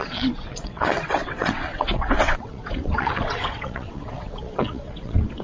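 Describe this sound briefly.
Water splashing and lapping around a stand-up paddleboard as the paddle dips, in short irregular splashes.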